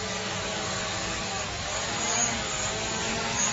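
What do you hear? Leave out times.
Quadcopter drone's propellers running with a steady whine and hum.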